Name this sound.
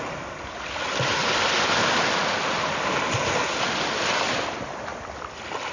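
ocean waves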